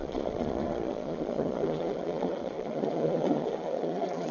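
Water lapping and gurgling against the side of a fishing boat, an irregular, fairly loud splashy wash.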